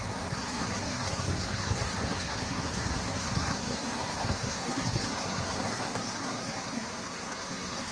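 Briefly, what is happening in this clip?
Outdoor ambience: a steady rushing, trickling noise of running water.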